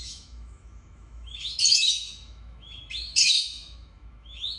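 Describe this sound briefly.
Peach-faced lovebirds calling.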